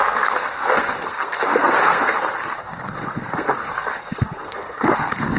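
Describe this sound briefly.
Seawater lapping and splashing against a windsurf board drifting in light wind, in uneven gushes and surges.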